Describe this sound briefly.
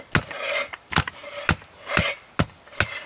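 A hatchet blade working a thin wooden slat.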